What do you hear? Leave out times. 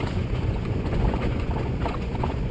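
Mountain bike rolling fast down a rough dirt singletrack: tyres on the dirt and the bike rattling and knocking over bumps, with a steady rumble of wind on the microphone.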